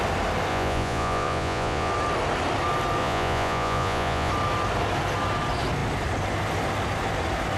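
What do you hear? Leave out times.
Heavy earthmoving machinery running steadily.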